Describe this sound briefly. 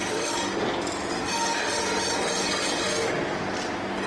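A spoon scraping and tapping lightly in aluminium flower-shaped kuih bakar moulds as cooking oil is spooned into each, over a steady low hum.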